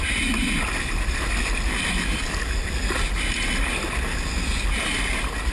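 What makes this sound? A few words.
paddle stroke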